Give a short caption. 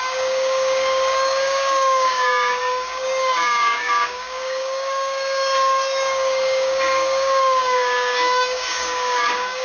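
The electric motor of a power tool on a homemade wood-drilling machine runs at high speed with a steady whine.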